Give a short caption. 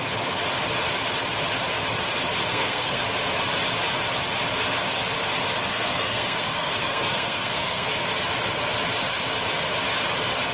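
Gas-turbine engines of a tractor-pulling tractor running with a steady, loud jet-like roar and hiss.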